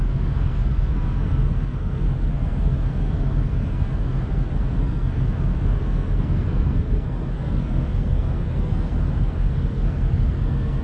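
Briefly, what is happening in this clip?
Vehicle engine idling with a steady low hum.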